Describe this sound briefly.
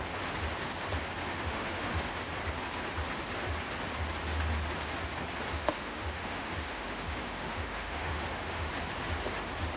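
Kitchen knife slicing eggplant on a plastic cutting board, a few sharp taps of the blade on the board, over a steady rushing hiss.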